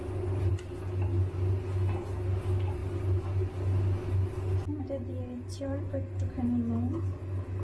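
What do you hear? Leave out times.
Onions and capsicum sizzling in sauce in a wok as they are stirred with a spatula, over a steady low hum.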